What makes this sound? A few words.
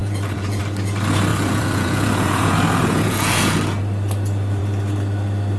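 serger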